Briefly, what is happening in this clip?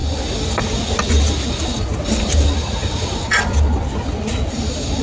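Handling noise while soldering a wire to a small speaker's terminal.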